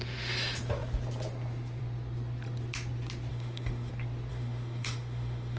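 Scissor-style pet nail clipper snipping a corgi puppy's nails: two sharp clicks about two seconds apart, with a few fainter ticks between, over a low steady hum.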